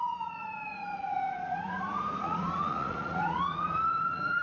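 Police car siren wailing: a tone slides slowly down, then several overlapping rising sweeps wind it back up to a high held pitch.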